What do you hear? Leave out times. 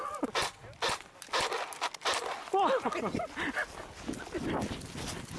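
Footsteps and rustling through dry scrub and grass.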